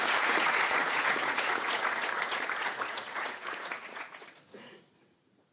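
Audience applauding, a dense clatter of many hands clapping that thins out over the last couple of seconds, with a few final claps before it dies away.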